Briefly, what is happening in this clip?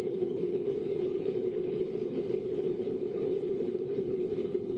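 Waste oil burner fed forced air by a 12-volt bilge blower, running with a steady rushing noise and a strong hum of middling pitch.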